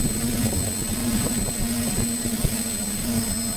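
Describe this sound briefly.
Hexacopter drone's electric motors and propellers running in flight, heard from the camera on board: a steady whirring hum that wavers slightly in pitch, with a constant high whine above it.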